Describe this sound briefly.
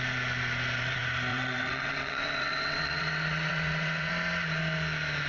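Motorcycle engine heard from an onboard camera, its pitch rising and falling with the throttle through a string of bends.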